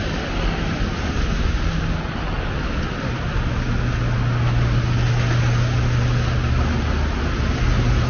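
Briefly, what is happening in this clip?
City street traffic on wet roads.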